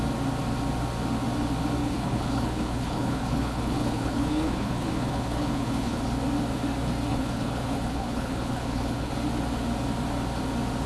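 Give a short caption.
Steady low hum with background hiss from a running computer picked up by the microphone.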